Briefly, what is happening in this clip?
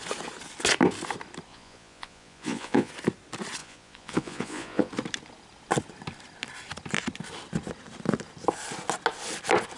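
Irregular knocks, taps and clicks of paperback manga volumes being handled on a wooden bookshelf, their spines pushed and shifted by hand.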